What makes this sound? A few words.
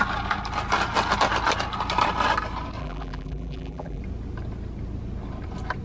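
drinking straw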